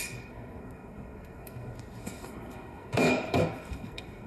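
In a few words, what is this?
wire cutters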